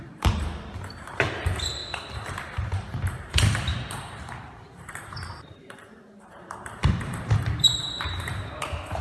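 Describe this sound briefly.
Table tennis ball clicking off the rackets and the table during a rally, a handful of sharp hits spaced irregularly, echoing in a large sports hall, with a few brief shoe squeaks on the floor.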